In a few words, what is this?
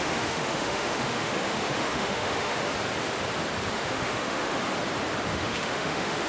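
ocean waves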